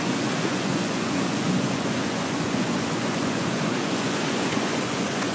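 Flash-flood runoff rushing down a shallow channel: a steady, even rushing of fast, churning muddy water.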